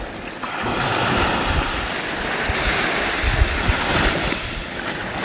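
Small Caribbean waves washing up a sandy beach. One wash swells about half a second in and eases off near the end, with some wind buffeting the microphone underneath.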